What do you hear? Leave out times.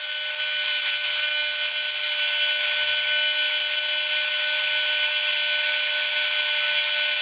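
Argon TIG welding arc on an aluminium cylinder head, welding a crack between the valve seats: a steady buzzing hiss with a constant high tone.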